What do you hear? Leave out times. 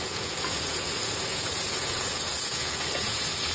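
Food sizzling steadily in a hot pan, with a few faint ticks.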